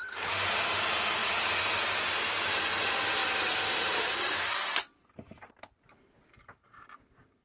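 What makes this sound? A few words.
cordless drill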